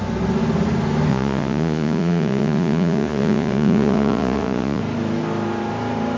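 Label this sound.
vehicle engine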